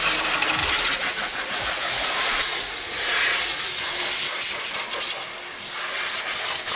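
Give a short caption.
Shop vacuum hose sucking air in a car's engine bay.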